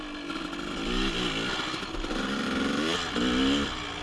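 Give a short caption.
KTM dirt bike engine revving up and down as the bike accelerates and shifts along a trail, with wind rush on a helmet-mounted camera.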